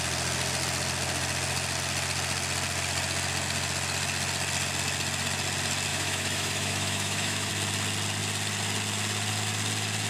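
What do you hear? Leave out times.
Rolls-Royce Merlin Mk500 27-litre V12 aero engine running steadily on a test stand, turning its propeller.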